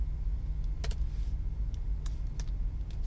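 Computer keyboard keystrokes, a handful of sparse, separate clicks, over a steady low hum.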